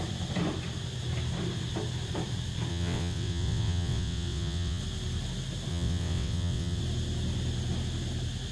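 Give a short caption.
Cicadas calling loudly in a steady high drone over an engine running at a low, even pitch.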